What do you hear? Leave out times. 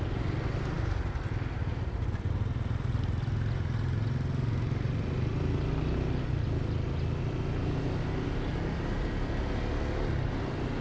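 Motorcycle engine running steadily under the rider while cruising along a road.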